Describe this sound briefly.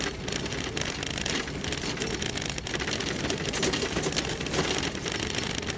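Land Rover Series III running steadily as it drives over a rough gravel track: engine and drivetrain noise with a steady whine, and frequent rattles and knocks from the bumpy surface.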